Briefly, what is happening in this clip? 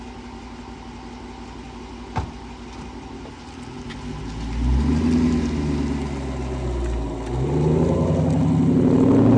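Dodge Charger Pursuit's 5.7-litre Hemi V8 through Classic Power Stick mufflers with no resonators.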